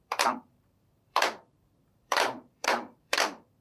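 Several people clapping their hands in unison, five claps in all. Two come about a second apart, then three quicker ones half a second apart: the 'tan, tan, tan-tan-tan' hand-clap rhythm of a body-percussion pattern.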